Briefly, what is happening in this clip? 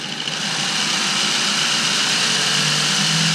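Homemade PVC model V6 engine running on its small electric motor, the belt-driven pulleys and fan spinning with a steady high whine. It drops back a little.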